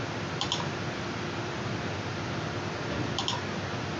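Two quick computer mouse clicks about three seconds apart, each a crisp double tick, placing points of an arc in a CAD sketch, over faint room hiss.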